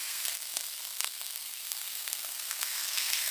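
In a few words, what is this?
frying meat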